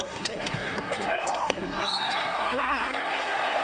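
Basketball being dribbled on a hardwood court during live play, the bounces repeating, with voices of players and crowd throughout.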